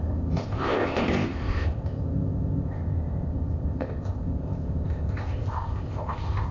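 Kitchen handling sounds: a scraping clatter that builds to a knock about a second in, as the coffee brewer is set down and the kettle is lifted off the stove, then a few light clicks and clinks.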